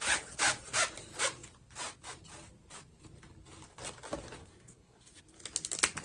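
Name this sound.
boning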